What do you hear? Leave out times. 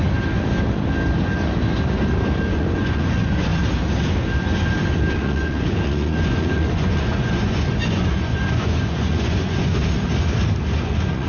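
Freight cars of a long train rolling past, wheels rumbling and clacking over the rail joints in a steady, unbroken stream. A thin, steady high tone comes and goes over the rumble.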